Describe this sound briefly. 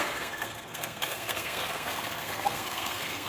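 Loaded metal shopping cart rolling over parking-lot asphalt, its wheels and basket rattling steadily, with a few sharper knocks.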